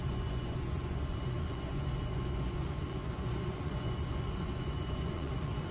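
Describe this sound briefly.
Helicopter turbine and rotor noise from inside the cabin with the door open.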